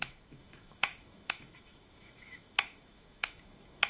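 A series of sharp, irregularly spaced clicks, about seven in four seconds, over a quiet background.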